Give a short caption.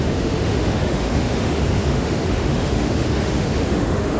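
Steady rushing noise of the Niagara River's rapids and falls, a constant wash of water sound with no breaks or bangs.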